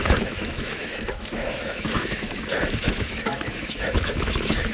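Mountain bike riding fast down a rough dirt trail: tyres rolling and bumping over the packed dirt, roots and stones, with the bike clattering and rattling in a steady run of irregular knocks.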